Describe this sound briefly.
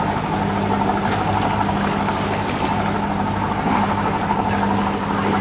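A boat engine running steadily, heard from on board: an even low hum with a higher tone above it, over a wash of water and wind noise.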